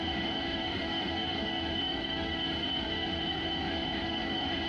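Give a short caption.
EMD WDG-4D and WDG-4 diesel-electric locomotives idling, their EMD 16-710 two-stroke V16 engines giving a steady low rumble under a constant high whine.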